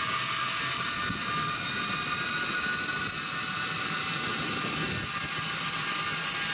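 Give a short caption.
Zip line trolley pulleys running along the steel cable with a steady high whine.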